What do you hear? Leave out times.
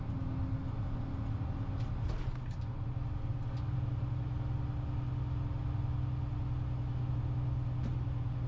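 Bedford YMQ coach's diesel engine running on the move, heard from inside the cab, with a steady drone.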